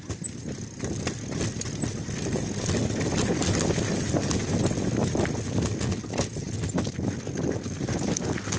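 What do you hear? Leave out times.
Mountain bike clattering and rattling at speed down a rough, stony dirt trail, the knobby tyres and bike jolting over loose rocks, with wind rushing over the handlebar-mounted phone's microphone.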